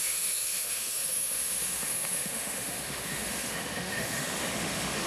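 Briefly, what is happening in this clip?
Norfolk Southern freight train of tank cars and covered hoppers rolling past close by: a steady rumble of wheels on rail, with high-pitched wheel squeal that comes and goes.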